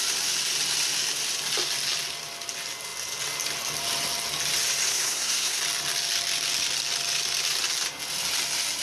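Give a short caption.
Upright vacuum cleaner running over carpet with a steady motor whine, crackling and clicking as it sucks up scattered debris.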